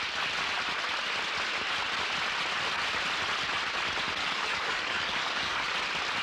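Studio audience applauding, loud and steady.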